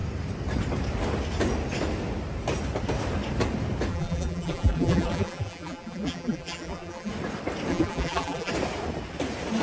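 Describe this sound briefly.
Freight train of autorack cars rolling past, a steady rumble with the clatter and clicks of steel wheels over the rail joints.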